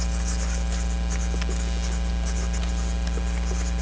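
Marker pen writing on paper cut-outs: short, faint, scratchy strokes as words are written one after another, over a steady low electrical hum.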